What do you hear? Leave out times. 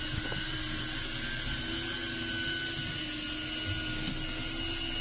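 Electric deep-drop fishing reel running, its motor giving a steady whine as it winds line in with a fish on.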